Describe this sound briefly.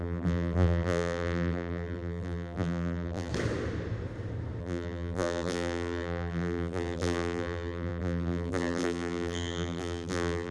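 Squash rally: the ball is struck by rackets and smacks against the court walls again and again at an irregular pace, each hit echoing in the bare court. Short high squeaks of shoes on the wooden floor come between the shots.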